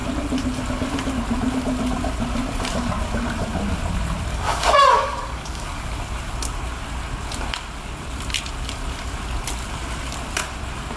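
Asian elephant giving a short, loud trumpet call that rises in pitch, about four and a half seconds in. Before it a low drawn-out tone is heard, and a few faint clicks follow.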